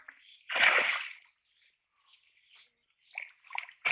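Two short splashes of shallow water, about half a second in and near the end, as a wet cast net holding a fish is pulled through the water at the bank.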